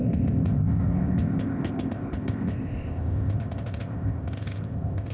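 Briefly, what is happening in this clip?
Twist-up concealer pen being turned at its base, its ratchet clicking in runs of quick clicks as it pushes product up to the brush applicator.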